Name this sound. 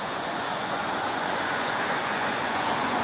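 ambient noise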